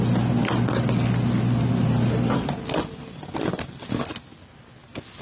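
Hand squishing and poking glossy slime, giving scattered sharp sticky clicks and pops, over a steady low hum that stops about halfway through.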